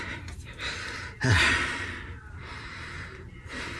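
A man's heavy sigh about one and a half seconds in, falling in pitch, followed by fainter breathing out.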